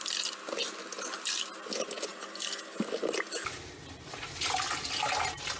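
Sponge soaking up standing water from the sump of a dishwasher that won't drain: faint, scattered wet dabs and drips.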